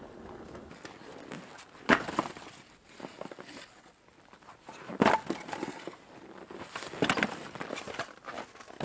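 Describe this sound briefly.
Scrap lumber and firewood being handled.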